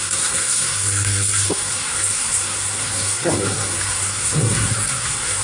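Oil faintly sizzling with a scattered crackle in a kadai as handfuls of chopped banana flower are dropped onto frying potatoes and spice paste. A low steady hum runs underneath, and there are a few soft thuds as the handfuls land.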